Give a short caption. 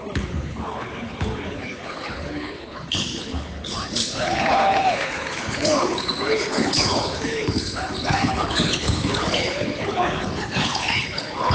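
Basketball bouncing on a hardwood gym floor during play, with repeated dribbles. Players and spectators call out over it, echoing in the large gym.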